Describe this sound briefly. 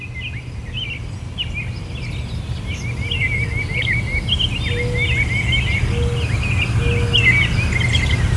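A dense chorus of small birds chirping, many short high calls overlapping, over a steady low rumble.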